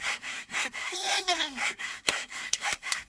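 Handsaw cutting through a wooden log in quick, regular strokes, about four to five a second, with a few sharp clicks in the second half.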